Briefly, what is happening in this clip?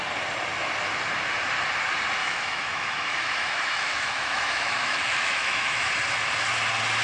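Four turboprop engines of a Lockheed C-130 Hercules with six-bladed propellers: a steady low propeller drone.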